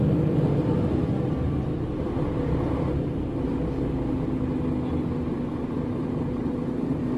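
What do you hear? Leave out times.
Mercedes OM457 hLA six-cylinder diesel of a Setra S417 UL intercity bus heard from inside the passenger cabin, running steadily as the bus drives.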